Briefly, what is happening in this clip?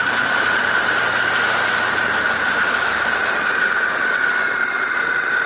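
Onboard sound of a BMW R1200GS flat-twin riding at road speed.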